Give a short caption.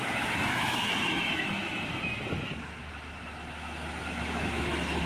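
Cargo trucks driving past one after another on a highway.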